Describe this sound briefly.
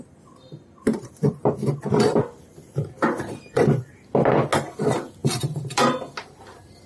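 Metal parts clinking and clattering as they are handled.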